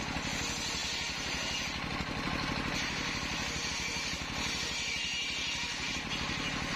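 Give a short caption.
Large belt-driven table circular saw, powered by a stationary engine, ripping waru (sea hibiscus) boards.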